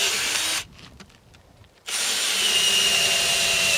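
Cordless drill working into a wooden gate post with a steady whine. It stops just under a second in, then starts again after a short pause and runs for nearly three seconds.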